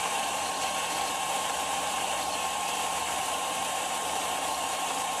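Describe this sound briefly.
Laser engraver running as it engraves a wooden blank: a steady whir of moving air from its fans, with a thin steady whine over it.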